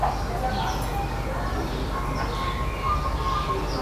Berlin Bürknerstr., backyard window - flute excercises
someone excercises flute. warm spring evening.
Berlin, Germany, 7 June 2010, 19:30